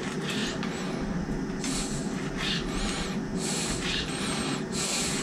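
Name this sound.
breathing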